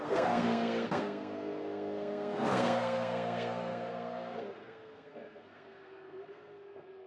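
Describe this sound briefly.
V8 touring race cars running hard at high revs.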